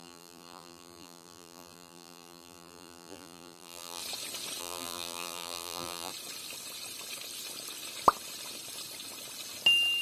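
Coated chicken frying in hot oil: a steady sizzle with small crackles that starts about three and a half seconds in. A sharp click comes later, and near the end a loud metallic clink rings briefly.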